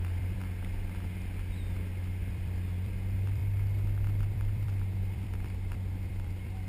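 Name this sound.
vehicle engine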